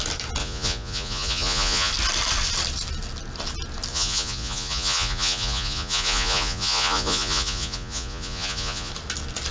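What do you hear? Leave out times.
Foil trading-card pack wrappers being torn open and crinkled by hand, coming in bouts with sharp crackles.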